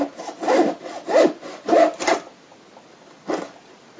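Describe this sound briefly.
A fine-toothed razor saw cutting through the covered wooden wing centre section of a model aircraft.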